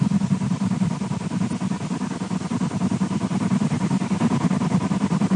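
Low, irregular fluttering throb, the 'waffling' sound, with a faint steady hum above it.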